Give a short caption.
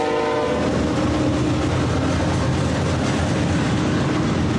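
BNSF GE ES44C4 locomotive passing in notch 8 (full throttle), its GEVO V12 diesel rumbling.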